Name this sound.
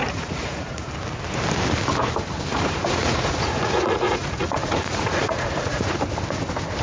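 screwdriver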